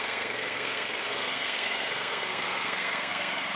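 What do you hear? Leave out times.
Yamaha EF2800i inverter generator's small single-cylinder four-stroke engine running steadily in economy mode at a constant speed under the light load of a work light, with an even hum.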